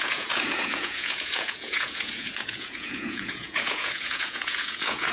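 Bubble wrap crinkling and crackling as it is pulled off a plastic figure, with a run of small sharp crackles throughout and a few louder snaps.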